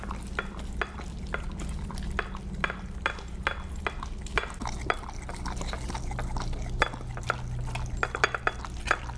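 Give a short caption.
Siberian husky lapping raw egg from a small glass dish: a steady run of wet licks, with the tongue and nose now and then knocking the glass.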